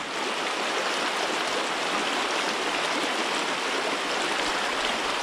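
Shallow mountain stream running over cobbles and boulders: a steady, even rush of moving water.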